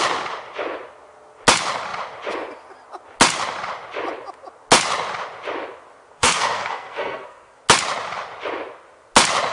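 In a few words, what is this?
rifle gunshot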